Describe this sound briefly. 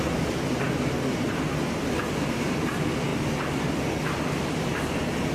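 Automatic electromagnetic-heating thermal laminating machine running steadily in production.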